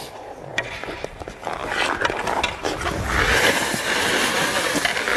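Hockey skate blade carving rink ice on a deep inside edge: a hiss of blade on ice that builds over the first few seconds and is loudest about two-thirds of the way in, with a few light clicks and taps.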